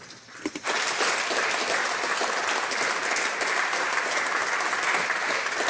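Applause from a room of many people, starting suddenly about half a second in and holding steady as a dense patter of hand claps, greeting the end of a speech.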